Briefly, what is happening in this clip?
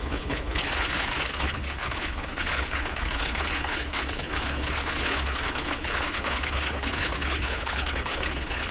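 Wooden roller coaster train being pulled up the chain lift hill: a steady low drone from the lift chain and drive, with a dense clatter of clacks from the chain and the anti-rollback ratchets along the track.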